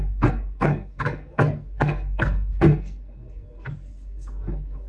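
Plastic horse figurines tapped on a hard floor in a hoofbeat rhythm, sharp knocks about two and a half a second. The knocks stop about three seconds in, leaving softer handling noises.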